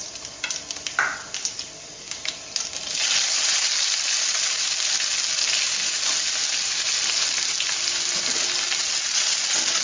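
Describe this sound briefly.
A few crackles from cumin seeds in hot oil.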